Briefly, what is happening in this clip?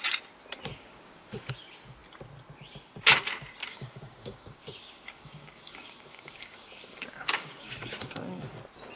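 Birds chirping in the background, a long series of short high calls, with scattered clicks and light knocks of handling close by as fishing line is tied.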